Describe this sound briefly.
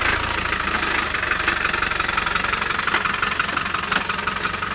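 Land Rover Discovery's 200Tdi four-cylinder turbodiesel engine running at low revs as the vehicle crawls through an overgrown lane, with scattered sharp clicks.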